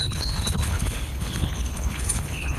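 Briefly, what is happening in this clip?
Footsteps and scuffing on a dirt woodland path from a walker and two dogs on leads, with clicks and rustle from a hand-held phone.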